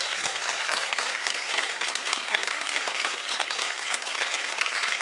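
Studio audience applauding: many hands clapping at a steady level.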